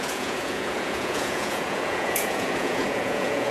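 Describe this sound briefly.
Lionel model train running on its track.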